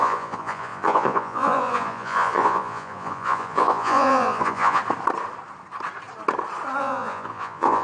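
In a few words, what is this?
applause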